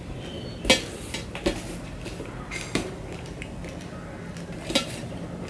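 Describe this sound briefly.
Fingers scraping and gathering rice across a stainless steel plate, with four sharp clicks of fingers against the metal.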